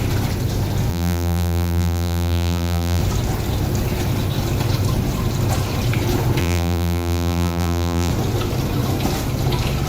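Water running steadily, with a few faint clicks of handling.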